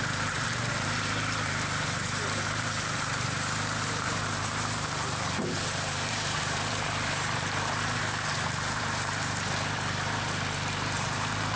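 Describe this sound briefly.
Beaten egg sizzling on a hot oiled flat-top griddle, a steady hiss over a continuous low mechanical hum. A couple of light clicks of utensils.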